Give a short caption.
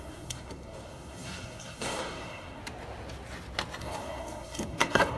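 Hands handling and pulling loose parts in a car's engine bay: scattered clicks and light rattles of plastic and metal.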